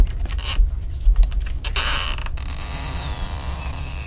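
Clicks and taps of a spudger and tweezers working at the battery. About two seconds in comes a long hissing, squeaking sound, with high squeaks sliding down in pitch, as a stretch-release adhesive pull tab is drawn out from under a MacBook Pro battery cell.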